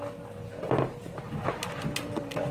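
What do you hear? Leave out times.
Knife scraping cream cheese out of a plastic tub and spreading it on a bagel: irregular scrapes and clicks.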